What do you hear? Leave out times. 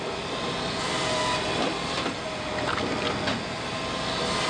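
Hakki Pilke 37 Easy firewood processor running continuously.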